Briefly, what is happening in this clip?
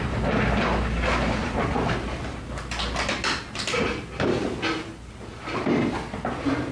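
Rustling, scraping and knocking of books being handled and a body shifting on a wooden floor, irregular throughout.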